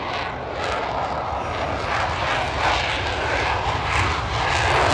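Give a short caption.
Jet engines of Thunderbirds F-16 fighters in flight.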